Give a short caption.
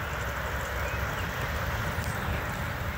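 Steady outdoor ambience of light rain falling on water, with a low rumble underneath and a few faint bird chirps.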